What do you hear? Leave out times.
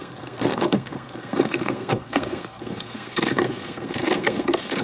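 Socket wrench with a 13 mm socket loosening the ignition coil's mounting bolt.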